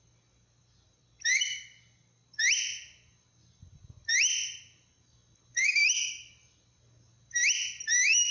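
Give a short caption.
Homemade bottle-cap capybara call blown to imitate a female capybara searching for her young.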